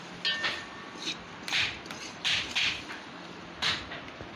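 A metal ladle knocking and scraping inside an aluminium cooking pot as food is stirred, in a series of short clinks. Near the end comes a louder metal clang that rings on.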